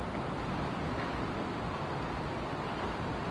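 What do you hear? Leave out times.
Steady rushing of a river running over rocks.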